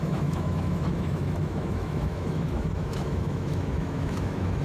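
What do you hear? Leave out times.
Vögele Super 1800-2 tracked asphalt paver's diesel engine running at a steady idle, with scattered light clicks over it.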